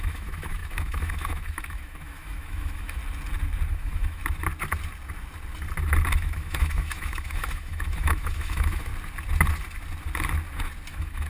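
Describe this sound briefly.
Mountain bike descending a rocky dirt trail at speed: tyres crunching over loose stones and the bike rattling and clattering over the bumps, with wind rumbling on the microphone.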